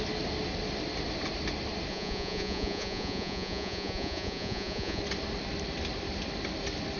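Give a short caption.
Airbus A321 cabin noise while taxiing: the jet engines running at low thrust give a steady hum with a steady mid-pitched tone on top, and faint light clicks come and go.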